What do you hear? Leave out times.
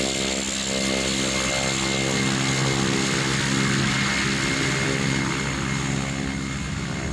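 Cessna 208B Grand Caravan's PT6A turboprop running on the ground.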